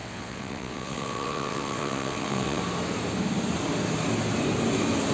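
A steady engine-like rumble with a faint whine, growing louder over several seconds.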